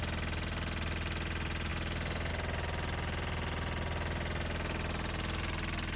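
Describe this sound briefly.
An engine running steadily at a constant speed, with a loud hiss over it.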